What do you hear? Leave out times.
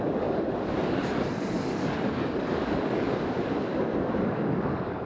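Wind buffeting an action camera's microphone on a fast e-bike descent.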